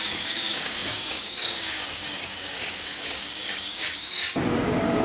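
Electric hoof-trimming grinder with a cutting disc working on a cow's hoof: a high whine and rasp that wavers as the disc bites. About four seconds in it gives way abruptly to a feed wagon running with a low rumble and a steady hum.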